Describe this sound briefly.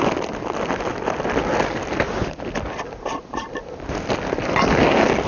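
Plastic bag rustling and crinkling as it is handled.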